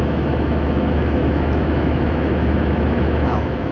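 Steady background noise: an even hiss with a low hum beneath it, and no distinct event.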